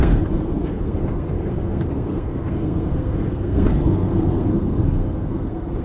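Street traffic: a steady low rumble of vehicle engines, with a few faint knocks.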